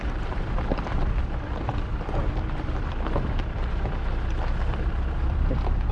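Wind buffeting an action camera's microphone: a steady low rumble with scattered crackles.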